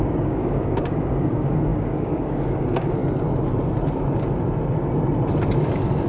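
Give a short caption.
Steady road and engine noise inside a car's cabin while driving on a paved road, with scattered small ticks and rattles.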